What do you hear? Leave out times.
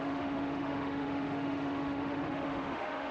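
Electric overhead crane's drive running with a steady hum over a broad mechanical noise.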